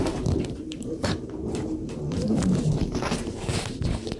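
Handling noise from a phone being picked up and repositioned: fingers rubbing and knocking on it, with scattered sharp clicks and knocks.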